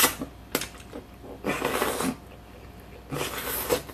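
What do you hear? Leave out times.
A person chewing raw salmon close to the microphone.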